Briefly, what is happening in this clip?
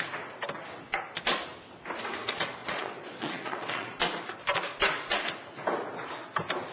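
Chess pieces being set down and moved with sharp knocks in quick, irregular succession, mixed with the slaps of a chess clock's buttons, in the fast rhythm of blitz play.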